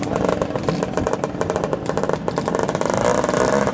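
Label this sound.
scooter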